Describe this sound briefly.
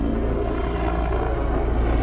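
Attack helicopter flying a display, its rotors and turbine engines running loudly and steadily.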